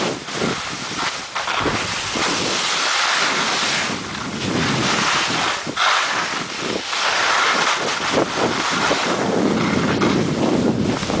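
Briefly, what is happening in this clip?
Skis hissing and scraping over packed snow while skiing downhill, mixed with wind buffeting the microphone.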